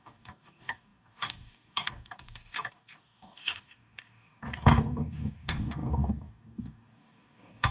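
Hammer driving a chisel against a partly split axle-shaft wheel bearing to break the rest of it off: about four sharp metal strikes roughly half a second apart near the end. Before them come lighter metallic clinks and taps of steel tools being handled, with a heavier knock about halfway through.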